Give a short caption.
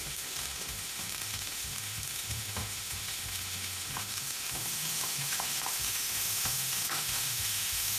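Onion, capsicum and green chilli sizzling in hot oil in a kadai as they are stir-fried with a wooden spatula, with scraping and scattered light taps of the spatula on the pan.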